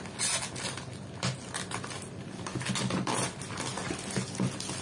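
Plastic shrink-wrap on a pack of modelling-clay tubs crinkling and tearing as it is pulled off, in irregular rustling bursts. A few sharp clicks of the plastic tubs and tray being handled come in between.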